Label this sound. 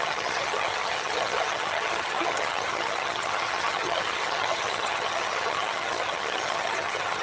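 stream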